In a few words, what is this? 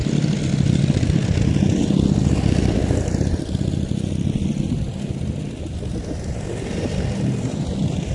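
lawn mower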